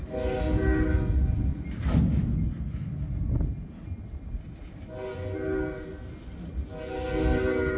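A locomotive horn sounds three blasts, each a second or so long, the last still sounding at the end. Under them runs the steady rumble and clatter of loaded Herzog ballast hopper cars rolling past, with a sharp clank about one and a half seconds in.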